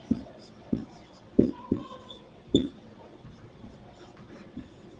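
Marker pen writing on a whiteboard: a string of short, irregularly spaced strokes, most of them in the first three seconds.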